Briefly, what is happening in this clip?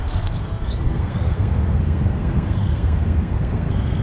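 A small songbird calling.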